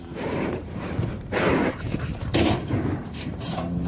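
Heavy breathing close by: several loud, breathy puffs, irregular and about a second apart.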